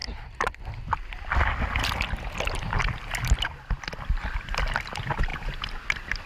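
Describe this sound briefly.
Pool water splashing and sloshing against a camera held at the surface, churned by a swimmer's kicking.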